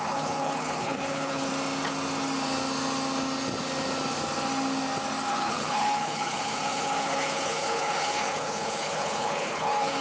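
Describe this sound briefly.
Daewoo hydraulic excavator's diesel engine running steadily under working load. A hydraulic whine rises and drops away as the boom and bucket move. A few sharp clanks of junk being grabbed come through.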